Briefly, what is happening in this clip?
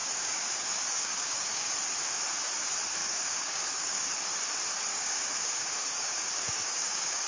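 River in spate after rain pouring over a stone weir: a steady, even rush of falling water.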